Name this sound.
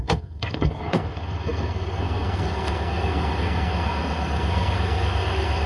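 pickup truck engine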